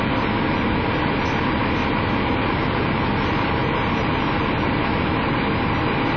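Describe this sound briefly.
Diesel engine of a KMB ADS-class tri-axle double-decker bus idling steadily while stationary, with a constant hum.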